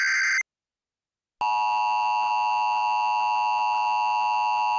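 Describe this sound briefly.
Emergency Alert System SAME header.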